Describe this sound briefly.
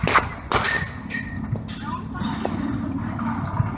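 Cricket ball cracking off a bat.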